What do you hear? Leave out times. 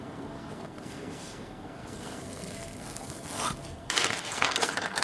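Baking parchment rustling and crinkling as it is rolled around a cake and wrapped tight.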